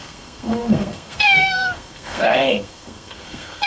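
A domestic cat meowing up at its owner: two long, slightly falling 'naa' calls, about one and a half seconds in and again near the end, the attention-seeking meow its owners read as 'come over here'. A person's short voice answers between the calls.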